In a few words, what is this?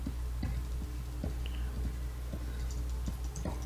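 computer keyboard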